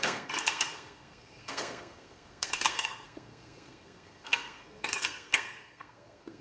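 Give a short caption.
Ratchet wrench clicking in short bursts of rapid clicks, several times over, as a clamp bolt is tightened while its other end is held with a driver.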